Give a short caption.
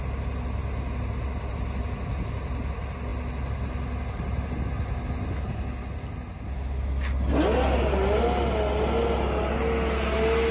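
Inline-six diesel engine of a MAN TGA 32.360 mixer truck running steadily while its conveyor boom is worked.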